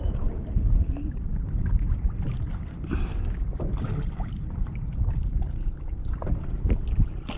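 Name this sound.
engine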